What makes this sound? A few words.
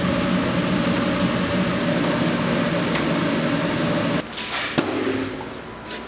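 meat handling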